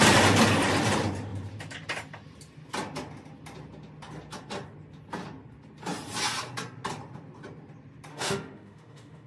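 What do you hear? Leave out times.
Sectional steel garage door being raised and lowered by hand, its rollers rattling and rumbling along the metal tracks in several bursts, with sharp knocks in between.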